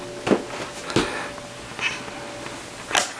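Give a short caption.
Cardboard box being handled and knocked about.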